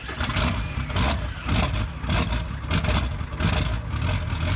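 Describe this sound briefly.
1999 Ford F-250's 7.3 L Powerstroke V8 turbodiesel on a straight-piped exhaust, starting cold after a week at 20°F. It catches and runs rough and uneven.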